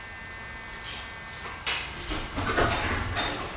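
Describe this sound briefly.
Old tram standing, its interior filled with a steady electrical hum and faint whine.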